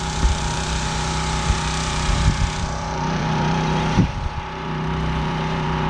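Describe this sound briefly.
Stihl RB400 gas pressure washer's engine running steadily under load, with the hiss of the high-pressure water spray from the wand striking house siding.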